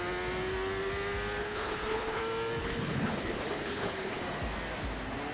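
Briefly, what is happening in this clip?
Kawasaki ZX-10R inline-four race engine pulling hard at high revs, its pitch climbing steadily.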